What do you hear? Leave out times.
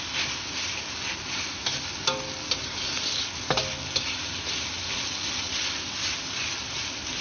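Sliced meat with green pepper and onion sizzling steadily in a wok, stir-fried with a metal spatula that scrapes and clacks against the pan. Some of the harder strikes set the wok briefly ringing.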